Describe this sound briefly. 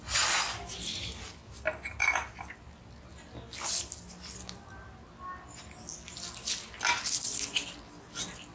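Gloved hands handling and dismantling a vintage brass blowtorch, with irregular scrapes, clicks and rubbing of glove and metal as the control-valve spindle is unscrewed from the burner body.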